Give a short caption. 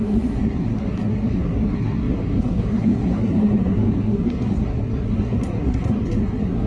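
Steady low rumble with a constant hum inside an airliner cabin while the plane taxis on the ground.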